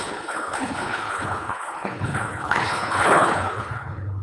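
Table tennis rally: the plastic ball ticks sharply off rubber paddles and the table in a quick exchange. There is a louder swell of noise about three seconds in.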